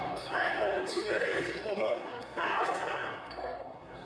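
Sounds of an indoor basketball game: a basketball bouncing on the hardwood court, with indistinct shouts from players and spectators, echoing in a large gym.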